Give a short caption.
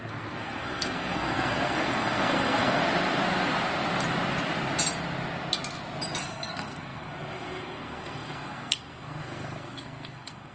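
Road traffic passing close by, with vehicles going by in swells.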